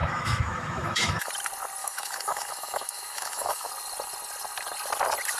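Knocks and clicks from handling the fan's wires and push-button switch, one sharp click just before a second in; then a soldering iron on the wire joints, a faint irregular crackle and sizzle with scattered small clicks.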